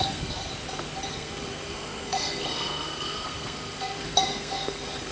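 Metal livestock bells clanking irregularly as the animals graze and move, a few short rings at a time, over a low rumble of wind and camera noise.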